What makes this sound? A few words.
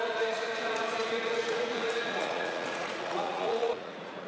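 PA announcer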